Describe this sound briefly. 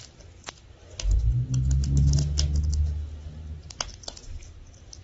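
Plastic piping bag crinkling and clicking softly as it is squeezed to pipe buttercream.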